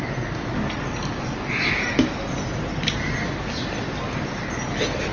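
Close-up mouth sounds of eating rice and moringa drumsticks by hand: chewing, with a few sharp smacking clicks and one short louder smack about two seconds in.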